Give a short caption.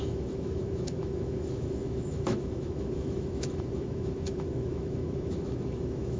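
Steady low room hum with a few faint, sparse taps of a stylus on a phone's glass touchscreen.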